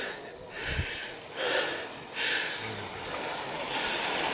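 A person breathing close to the microphone: short, even, hissing breaths, about one every three-quarters of a second.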